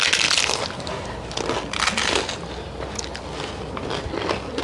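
Crunching of crisp fried tacos being bitten into and chewed, loudest in the first second, with another run of crunching about two seconds in and fainter chewing after.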